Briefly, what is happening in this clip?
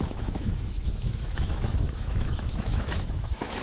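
Wind buffeting the microphone of a camera on a mountain bike riding down a dirt singletrack, a steady low rumble, with irregular clattering knocks from the bike rattling over roots and rocks.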